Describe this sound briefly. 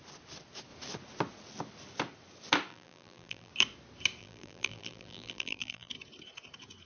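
Small metal parts of a Toyan FS-L400 miniature engine being handled and fitted by hand: light clicks, taps and rustles.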